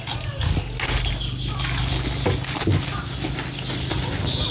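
Hands handling a taped, plastic-wrapped air rifle parcel in a plywood crate: a few sharp knocks and clicks, the loudest about a second in, over a low steady hum.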